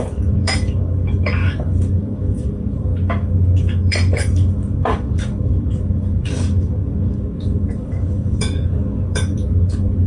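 Metal chopsticks and spoons clicking and clinking against plates, bowls and a pot while two people eat, in scattered taps with a few sharper clinks about four and five seconds in. A steady low hum runs underneath.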